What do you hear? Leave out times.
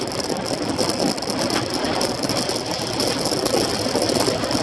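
Road bike riding at speed on smooth tarmac, its drivetrain and tyres heard as a steady mechanical noise through a handlebar-mounted camera.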